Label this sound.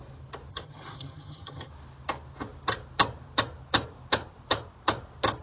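wrench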